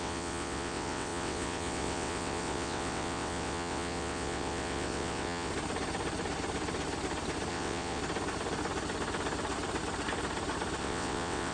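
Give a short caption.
Diesel engine of a truck tractor unit idling steadily.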